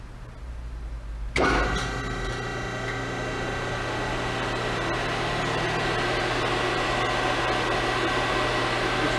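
Hydraulic pump motor of a Hoston 176-ton CNC press brake (14.75 hp, 220 V three-phase) switching on about one and a half seconds in with a sudden loud start, then running with a steady hum.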